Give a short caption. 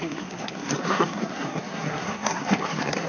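Someone rummaging for coins, with rustling and a run of small, irregular clicks and knocks.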